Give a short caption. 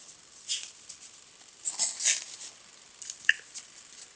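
Paper pages of a spiral-bound sketchbook being turned and handled: a series of short, crisp rustles and flicks.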